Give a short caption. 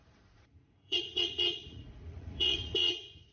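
Car horns sounded in short blasts. First comes a deep, rich horn.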